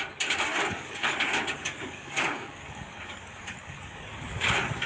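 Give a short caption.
Heavy diesel dump truck engine running.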